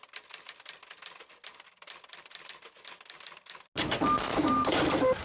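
A quick run of sharp typing clicks, about five a second, that stops about three and a half seconds in. Then room noise with two short beeps.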